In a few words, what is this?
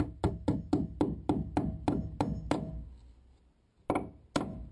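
hammer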